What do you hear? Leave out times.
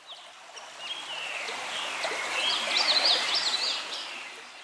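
Flowing stream water babbling.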